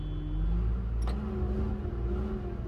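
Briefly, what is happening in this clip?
Bulldozer's diesel engine running with its pitch stepping up and down.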